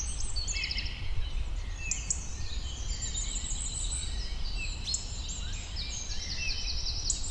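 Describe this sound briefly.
Several songbirds singing at once in a spring woodland, with overlapping chirps, rapid trills and whistles.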